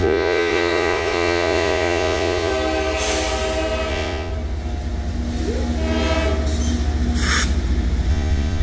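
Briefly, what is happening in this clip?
Norfolk Southern freight locomotive air horn sounding a multi-tone chord for the street crossing.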